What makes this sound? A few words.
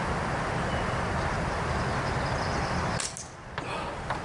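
slingshot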